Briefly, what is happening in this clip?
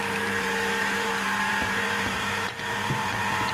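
CNC milling machine running a warm-up dry run with no cutting.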